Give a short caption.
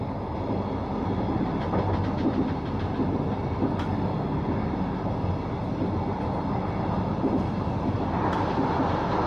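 VIRM double-deck electric train running at speed, heard from the driver's cab: a steady rumble of wheels on the rails with a few sharp clicks.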